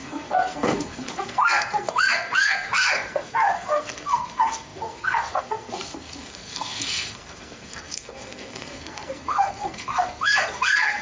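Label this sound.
puppy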